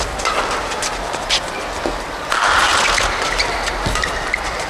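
Badminton rally: sharp racket hits on the shuttlecock every second or two, the loudest about halfway and near the end, with shoes squeaking briefly on the court floor. A murmur from the arena crowd rises after the hard hit about halfway.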